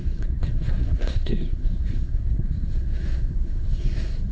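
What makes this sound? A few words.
handling noise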